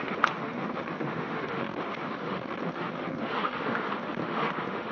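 Bicycle rolling fast on tarmac: steady tyre noise and wind rushing over the helmet-camera microphone, with one sharp click about half a second in.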